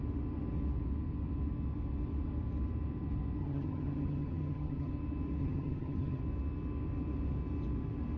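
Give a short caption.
Steady cabin noise inside an Airbus A320 climbing after takeoff: the wing-mounted jet engine at climb power, a low drone with a few faint steady whining tones above it.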